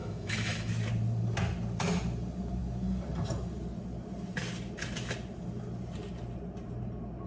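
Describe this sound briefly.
Kitchen clatter of a frying pan and utensil as scrambled eggs are plated.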